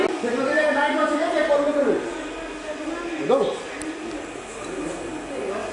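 People's voices talking and calling out, with a short spoken exclamation about three seconds in.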